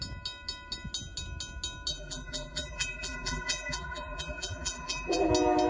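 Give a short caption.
A RACO mechanical crossing bell rings with rapid, even strokes.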